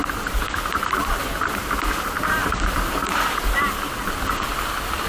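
Heavy rain dripping and splashing onto plastic stall awnings and a flooded walkway, with many irregular sharp drips over a steady wash of rain. Voices murmur in the background.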